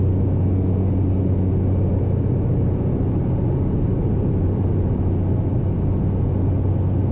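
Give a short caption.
Cessna 208B Caravan's PT6A turboprop engine and propeller running steadily in flight, heard from inside the cockpit as a constant loud drone with a strong low hum.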